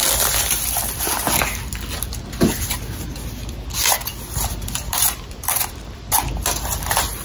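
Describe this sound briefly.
Plastic poly mailer and paper mailer being opened by hand: crinkling, rustling and tearing, with many scattered sharp crackles.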